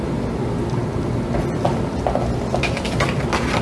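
Light clicks and taps from a paper trimmer and kraft cardstock being handled during a cut, coming as a quick, irregular run of about eight in the second half, over a low steady hum.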